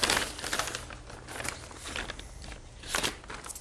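Clear plastic bag crinkling and rustling in a few short bursts as wires are pulled out of it by hand.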